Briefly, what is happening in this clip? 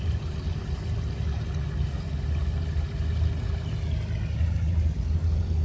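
Water from a backyard koi pond's rock waterfall splashing steadily down into the pond.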